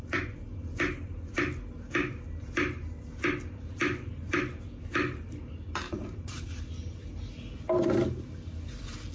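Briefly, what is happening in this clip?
Kitchen knife chopping kiwi fruit on a wooden cutting board.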